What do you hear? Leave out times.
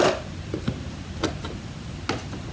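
Small letter tiles being picked up and set down on a metal baking tray: a series of light clicks and taps, about six in all.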